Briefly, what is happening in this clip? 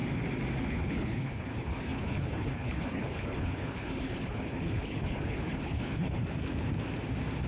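Heavy rain pouring down.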